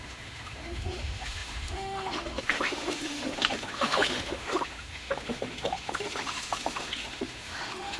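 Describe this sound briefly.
Water trickling steadily into a fish tank.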